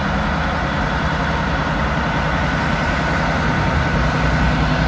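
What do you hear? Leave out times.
Diesel engine of a V100-type diesel locomotive with a freight train, running with a steady low hum that grows louder as it approaches.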